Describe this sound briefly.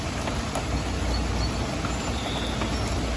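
Rain falling steadily in a thunderstorm, with a few scattered sharp drips.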